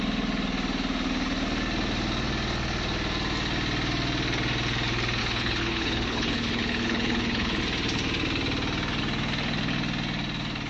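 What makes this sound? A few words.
dumper engine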